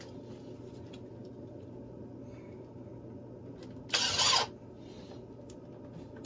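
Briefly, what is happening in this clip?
Power drill driving 3-inch deck screws into a wooden board.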